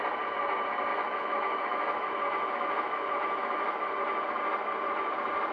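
HO scale model locomotive running slowly as it shoves a cut of cars into a yard track, giving a steady, unchanging drone.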